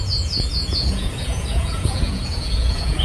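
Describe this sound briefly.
A small bird chirping in the background: a quick run of short, high, falling chirps.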